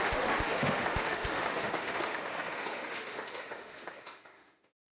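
Audience applauding: many hands clapping together, fading out near the end.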